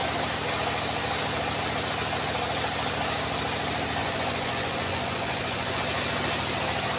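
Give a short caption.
Engine-driven vertical band sawmill running steadily while a teak log is fed through the blade. The engine and a high cutting hiss go on without a break.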